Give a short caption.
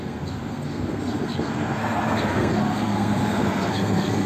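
Feral pigeons of a feeding flock cooing.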